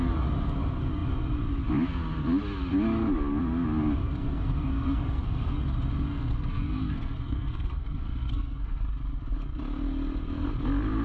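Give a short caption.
Dirt bike engine heard from on board, revving hard and easing off over and over, its pitch climbing and dropping with every throttle change and gear shift as it is ridden around a motocross track.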